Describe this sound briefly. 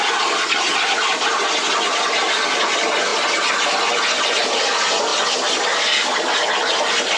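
Air plasma torch on a Langmuir Systems CrossFire CNC plasma table cutting 16-gauge steel sheet.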